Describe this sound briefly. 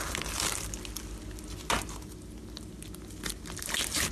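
Hands kneading and squeezing a large mass of foamy slime, making irregular sticky pops and crackles.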